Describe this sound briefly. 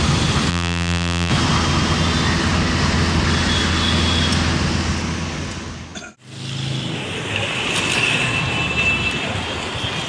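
Steady low rumble of a moving vehicle.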